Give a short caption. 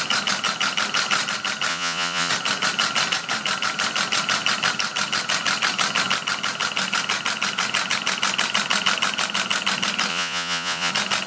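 Metre Maid miniature steam locomotive running light with its wheels jacked clear of the rails, its motion and exhaust making a rapid, very even beat. Steam has been raised by a trial butane gas burner.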